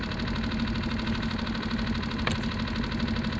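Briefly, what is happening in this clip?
Small outboard motor on a skiff idling steadily.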